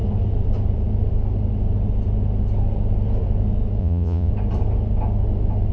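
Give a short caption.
Ship-to-shore container crane's trolley and hoist drives running, heard from the operator's cabin: a steady low drone with electric-drive whines that slide up and down in pitch as the speed changes. Scattered clicks and two knocks.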